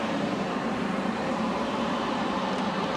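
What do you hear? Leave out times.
Steady whir of the International Space Station's cabin ventilation fans and equipment.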